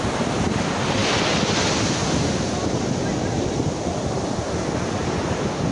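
Ocean surf breaking and washing up a beach, with wind buffeting the microphone. A wave's wash swells up about a second in.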